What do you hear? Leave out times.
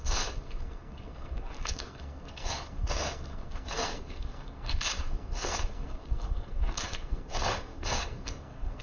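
A person eating thick stir-fried noodles close to a microphone: chewing and biting, many short, irregular mouth sounds.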